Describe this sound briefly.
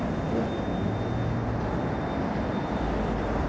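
City street traffic noise: a steady rumble of vehicles passing on an avenue.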